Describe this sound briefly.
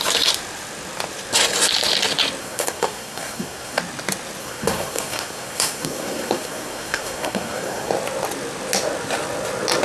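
Cardboard jigsaw puzzle pieces being picked up, slid and set down on a wooden surface by hand: a scattered run of light clicks and taps.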